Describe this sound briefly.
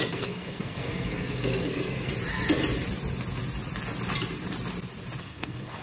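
Oil sizzling as potato-semolina donuts deep-fry in a steel pan, with a few sharp metallic clinks and scrapes of a wire spider skimmer against the pan as the donuts are lifted out.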